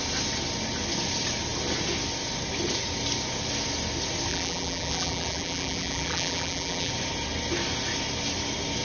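Bathroom tap running steadily into a sink while a soapy towel is rinsed under it to wash the soap out.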